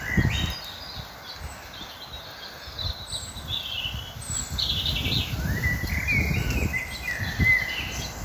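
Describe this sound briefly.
Small birds chirping and singing in short gliding phrases, over an irregular low rumble.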